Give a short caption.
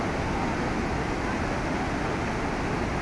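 Salto de Eyipantla waterfall: a steady, unbroken rush of a large volume of water plunging over the rock ledge and churning in the pool below.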